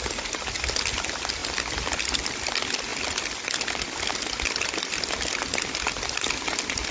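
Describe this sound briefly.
Rain falling on a pond's surface and the waterside weeds: a steady patter of many small drops.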